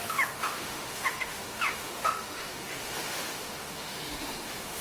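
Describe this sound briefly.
Wild birds calling.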